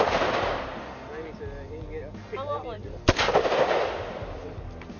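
Two single shots from an AR-15-style carbine, one right at the start and one about three seconds later. Each is a sharp crack that echoes away over about a second.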